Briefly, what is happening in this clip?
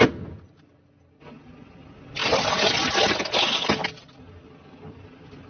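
Objects crushed one after another under a car tyre.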